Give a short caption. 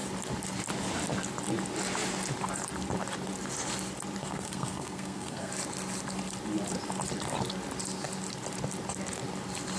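Mother pug licking and nosing her newborn puppies: irregular wet licking and smacking clicks.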